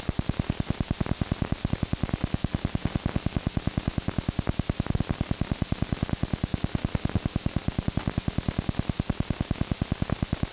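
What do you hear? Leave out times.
Steady, loud static hiss with a fine, even buzz: noise from a blank stretch of VHS tape with no picture or programme sound.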